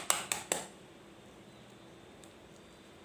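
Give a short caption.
Knife blade tapping a raw egg's shell.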